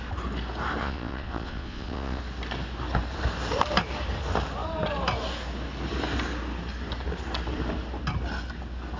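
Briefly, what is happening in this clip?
Ice hockey play close to the goal: skate blades scraping and cutting the ice, with sharp clacks of sticks and puck scattered throughout.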